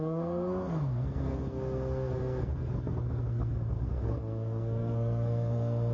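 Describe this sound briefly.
Exhaust of a 2010 Kawasaki Z1000's inline-four, running through Black Widow race headers and Delkevic slip-on mufflers, on the move: the engine note is deep and toned down to much more manageable.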